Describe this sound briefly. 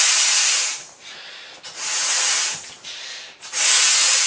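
A large vinyl beach ball being blown up by mouth.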